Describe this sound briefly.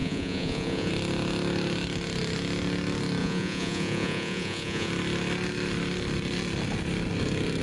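Street-stock pickup truck's engine running steadily under load as the truck crawls through a mud bog pit, its pitch wavering slightly.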